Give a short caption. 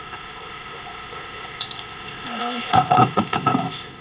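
A few sharp knocks.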